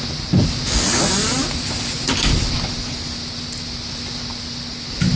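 A few soft low thumps and scuffing rustles, the loudest just after the start, with a sharp click about two and a half seconds in: handling and movement noise.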